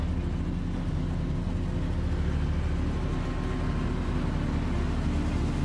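Diesel engine of an M809-series 5-ton 6x6 military truck (a Cummins inline six) running at a steady speed, an even low drone.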